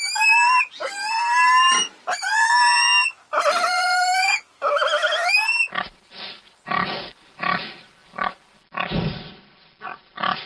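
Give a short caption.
Pigs squealing.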